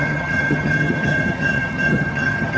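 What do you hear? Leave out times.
San Diego Trolley SD100 light-rail cars rumbling past on their rails with a steady high whine.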